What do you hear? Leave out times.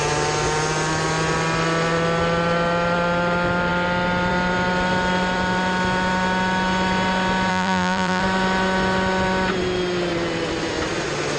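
Kid kart engine at racing speed.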